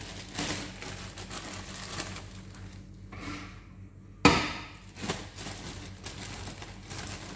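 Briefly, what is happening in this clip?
Plastic bread bag crinkling and crackling as it is handled and opened.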